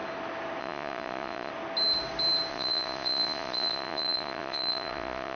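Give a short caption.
Wall-mounted bathroom fan heater switching on and running with a steady hum from its fan. Its touch control panel beeps with each button press, singly and in quick runs of several beeps as the temperature setting is stepped.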